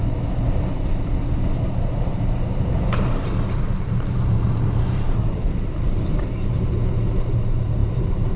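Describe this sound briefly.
Tractor-trailer truck engine running under way, heard from inside the cab as a steady low drone with road noise.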